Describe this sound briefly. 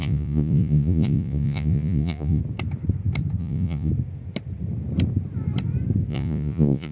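Low outdoor rumble, as of wind on the microphone.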